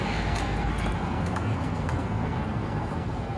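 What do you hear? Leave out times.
Wooden rolling pin rolling back and forth over a round of dough on a flour-dusted board.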